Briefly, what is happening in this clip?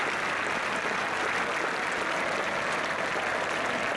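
A large crowd applauding, steady and dense clapping.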